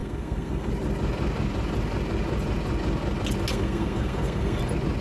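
Tractor engine idling with a steady low hum, and a couple of faint clicks about three and a half seconds in.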